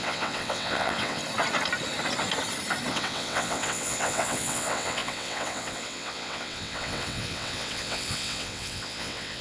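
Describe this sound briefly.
Soviet class L steam locomotive passing, steam hissing steadily.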